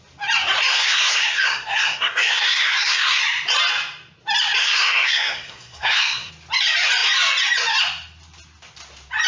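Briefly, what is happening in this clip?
Blue-and-gold macaws squawking loudly in a fight.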